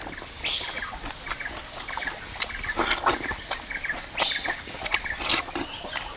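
Person eating with the mouth close to the microphone: wet chewing, lip-smacking and mouth clicks while eating grilled fish and biting into a raw tomato.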